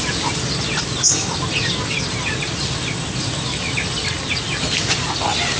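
Outdoor ambience by a pond: a steady low background rumble with faint, scattered bird chirps and small rustles and clicks, one sharper click about one and a half seconds in.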